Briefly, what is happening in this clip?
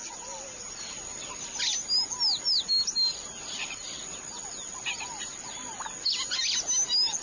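Wild birds calling in bursts of short, clear whistled notes over a steady high-pitched insect drone.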